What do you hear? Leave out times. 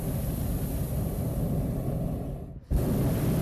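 Hot-air balloon's propane burner firing close by.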